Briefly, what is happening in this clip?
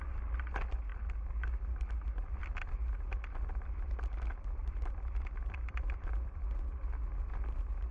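Mountain bike ride heard on a GoPro's microphone: steady wind rush and tyre noise, with scattered sharp clicks and rattles from the bike.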